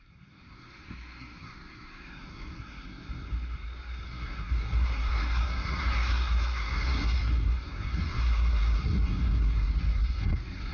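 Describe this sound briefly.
Ducati Multistrada V-twin motorcycle riding along, the engine running under heavy wind rush on the on-bike camera's microphone.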